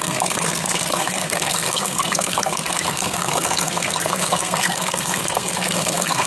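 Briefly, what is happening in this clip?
Steady trickling, running water that keeps on unchanged, with fine splashy ticks.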